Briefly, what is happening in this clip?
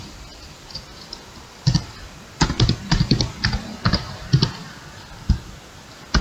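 Computer keyboard keys clicking in irregular bursts of typing, with short pauses between the bursts.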